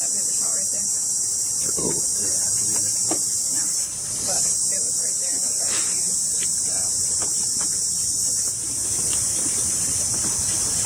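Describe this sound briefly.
Steady, high-pitched chorus of insects.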